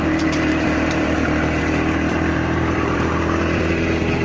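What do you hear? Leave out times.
1974 Victa Sports 160cc two-stroke lawn mower engine running steadily.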